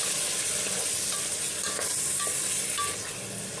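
Beef, yogurt and spices sizzling steadily in hot oil in a metal pot as a spoon stirs them to fry the masala, with a few sharp clicks of the spoon against the pot in the second half.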